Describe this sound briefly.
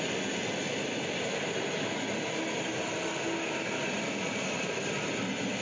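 EP2D electric multiple unit passing close by.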